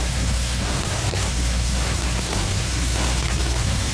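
Steady hiss and low hum of an old film soundtrack, with scattered faint clicks and pops.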